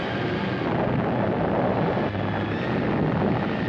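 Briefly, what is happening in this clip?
Steady noisy rumble of an atomic blast's shock wave and dust-laden wind sweeping over a trench, as laid on an old newsreel soundtrack.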